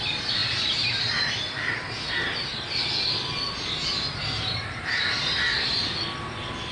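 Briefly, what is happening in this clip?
Birds calling: crows cawing and small birds chirping in short scattered calls, over a steady low background rumble.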